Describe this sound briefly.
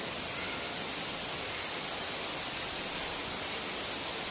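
Waterfall's steady, unbroken rush of falling water, heard from inside the rock canyon.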